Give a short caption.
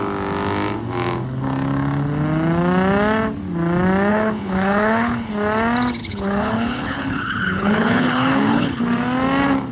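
A Lexus GS430's V8 and an Infiniti G35 sedan's V6 drifting in tandem with tyres squealing.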